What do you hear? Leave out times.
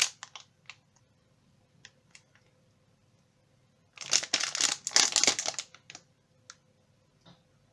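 Plastic snack wrapper crinkling in several bursts as it is handled and torn open, with small clicks and rustles between them.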